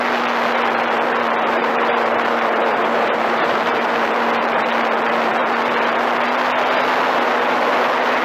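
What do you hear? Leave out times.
Onboard sound of a radio-controlled model airplane in flight: the motor and propeller give a steady hum under loud wind rushing over the microphone.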